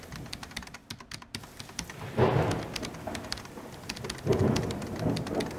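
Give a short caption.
Thunderstorm: steady rain with several rolls of thunder.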